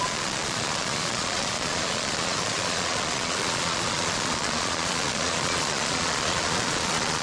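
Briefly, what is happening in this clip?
River water rushing in a steady, even hiss.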